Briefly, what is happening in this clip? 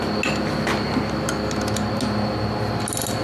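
Socket ratchet wrench clicking on a bolt inside a Briggs & Stratton single-cylinder engine's opened crankcase, with a few light metal taps.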